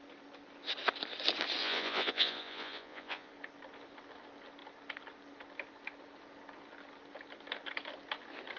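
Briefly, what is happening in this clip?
Typing on a computer keyboard: irregular key clicks throughout.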